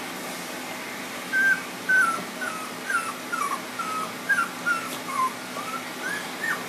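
Five-week-old Chinese Crested puppy whimpering: a string of short, high whines that starts about one and a half seconds in and comes faster near the end, the last few sliding sharply down in pitch.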